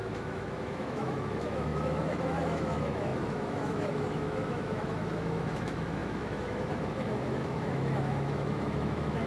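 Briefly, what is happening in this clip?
Cabin sound of a New Flyer XN60 articulated natural-gas bus on the move.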